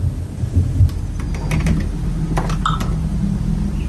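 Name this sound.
computer keyboard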